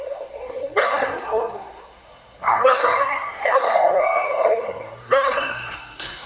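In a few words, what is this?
dog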